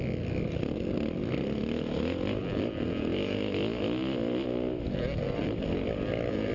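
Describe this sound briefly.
Motocross bike engine heard from on board, running hard under load, its pitch rising and falling over and over as the throttle opens and closes.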